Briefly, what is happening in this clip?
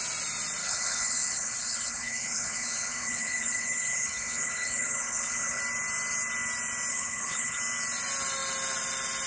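Circular saw on its stock blade, cutting slowly through a hard, dry hardwood board.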